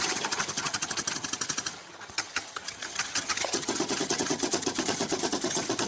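Paintball markers firing in rapid strings of shots, about ten pops a second. The firing thins out briefly around two seconds in, then picks up again in a steady string.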